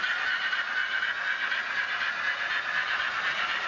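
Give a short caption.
Model trains running on a layout: a steady whine from the locomotive motors with a light rattle of wheels on the track.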